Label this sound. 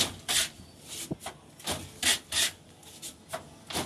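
trowel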